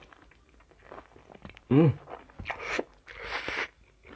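Close-up mouth sounds of chewing and crunching instant noodles with omelette and crunchy coated-peanut snacks (sukro), with a short hummed vocal sound about one and a half seconds in. Light clicks of chopsticks against the tray are heard between bites.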